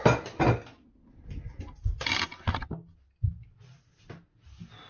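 Dishes handled at a stainless steel kitchen sink: a dinner plate with fork and knife set down, giving a few clinks and knocks, with a short louder rushing noise about two seconds in.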